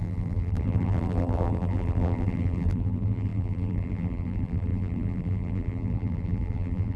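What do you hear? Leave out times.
Tokaido Shinkansen Nozomi running at speed, heard inside the passenger cabin.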